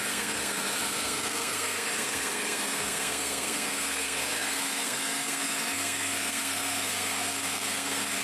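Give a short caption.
Logmaster band sawmill resawing a wooden beam: the band blade cutting steadily through the wood, loud and unbroken, with the machine running throughout.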